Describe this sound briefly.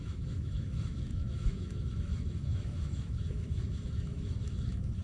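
Wind buffeting the microphone outdoors, a steady low rumble.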